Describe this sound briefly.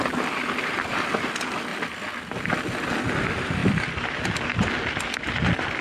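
Mountain bike rolling along a rocky dirt trail: a steady crunch of knobby tyres on gravel, with small clicks and knocks from the bike over bumps.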